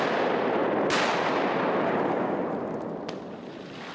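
Shotgun blasts from a duck hunting party: a very loud shot, a second about a second later, and a third, fainter crack about three seconds in. Each shot has a long echo that rolls away through the flooded timber.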